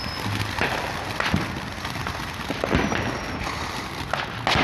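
Fireworks going off: several sharp bangs at irregular intervals, the loudest about three seconds in and another strong one near the end.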